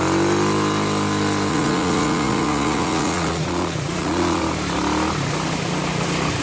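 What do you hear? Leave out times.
A 125 cc ATV's small engine running under load, its pitch rising and falling as the throttle is worked, with water splashing around the wheels as it drives through a shallow river.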